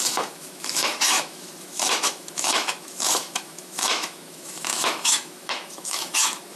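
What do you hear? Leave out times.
Chef's knife chopping onion on a plastic cutting board.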